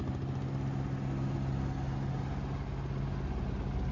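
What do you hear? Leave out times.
Compact tractor diesel engines running under load: an engine revs up and runs hard while towing a stuck mini tractor out of a ditch.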